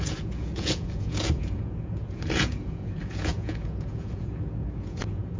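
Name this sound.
knife chopping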